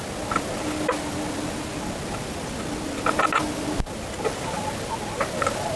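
Metal skewers clicking against the wire grate of a small charcoal grill as kebab skewers are laid on and shifted: a sharp click about half a second in, a quick cluster of clicks around the middle, and lighter ticks near the end.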